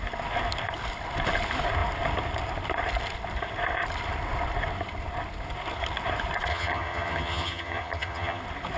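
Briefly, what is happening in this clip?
Kayak being paddled through choppy water: steady sloshing and splashing of water around the hull and paddle blades, with frequent irregular sharp clicks and knocks.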